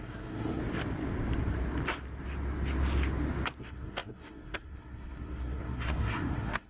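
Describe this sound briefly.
Scraping and many sharp knocks of hard material being worked, with a low engine hum coming and going.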